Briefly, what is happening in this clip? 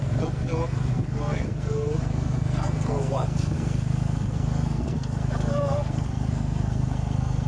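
Engine and road noise heard from inside a moving tuk-tuk with plastic side curtains: a loud, steady low drone.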